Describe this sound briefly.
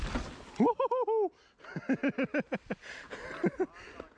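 Mountain bike rolling over rough forest trail, heard as a rushing noise.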